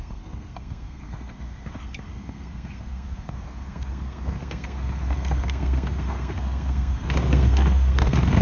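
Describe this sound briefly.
Handling noise of a handheld recording device moved about inside a car: rubbing and small clicks over a low rumble that grows louder.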